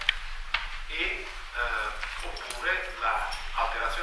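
A man lecturing in Italian.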